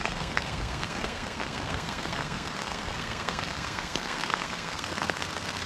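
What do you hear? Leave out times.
Steady rain falling on a tent, heard from inside, with scattered louder drops striking the fabric.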